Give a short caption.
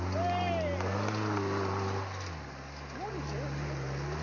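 Engine of a small open trials buggy pulling steadily up a steep muddy hill climb.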